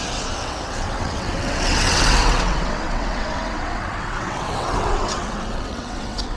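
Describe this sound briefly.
Road traffic: motor vehicles passing along a street.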